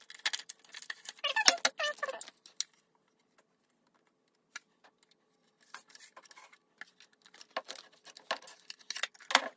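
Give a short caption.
Hard plastic clicks, taps and rattles as the white plastic accessory tray of a Pfaff Expression 710 sewing machine is handled and its lid opened.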